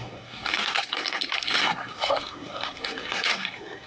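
Bubble-wrap packaging crinkling and crackling as it is pulled and torn open by hand, in irregular sharp crackles with short pauses between them.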